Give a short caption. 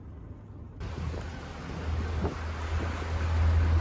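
Yamaha 115 four-stroke outboard running with the boat under way, a low engine hum under rushing water and wind noise.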